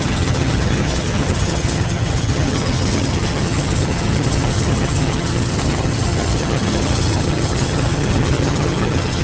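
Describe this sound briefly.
Steady low engine drone from running site machinery over a constant wash of street traffic noise.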